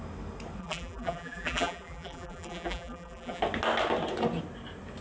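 Small scattered clicks and taps of a screwdriver working the terminal screw of a plastic push-button switch, with a denser, louder run of clicks and rattling about four seconds in as the switch and wire are handled.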